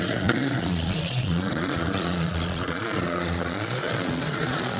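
Drift car's engine revving up and down repeatedly during a drift run, with a sharp crack about half a second in.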